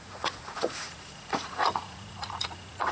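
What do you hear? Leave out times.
A hammer tapping nails out of old split-rail fence rails.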